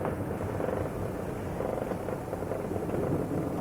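Steady low rumble of a car's engine and tyres heard from inside the cabin while driving slowly over a hail-covered road, with a few faint clicks.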